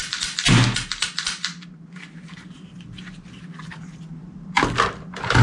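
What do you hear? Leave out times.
Plastic toy guns being handled and worked: scattered clicks and knocks of plastic parts.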